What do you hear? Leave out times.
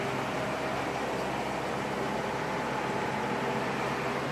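Wise mobile boat hoist (travel lift) running as it raises a wooden cruiser in its slings.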